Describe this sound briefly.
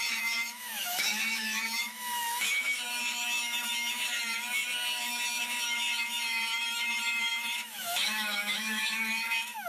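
Small power grinder with a grinding wheel, running at a steady high whine as it grinds down MIG plug welds in sheet-steel car body panel.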